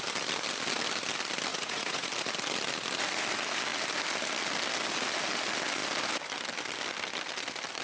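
Heavy rain hammering down on waterproof nylon, a tent fly and a rain hood close by: a dense, crackling patter of drops. It drops a little in level about two-thirds of the way through.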